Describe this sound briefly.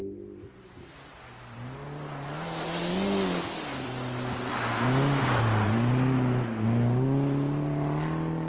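Rally car engine revving hard on a snow stage, its pitch climbing and dropping repeatedly with gear changes and throttle lifts.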